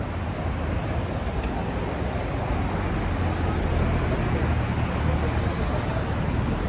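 Road traffic noise: a steady wash of passing cars with a deep rumble, growing slightly louder toward the end.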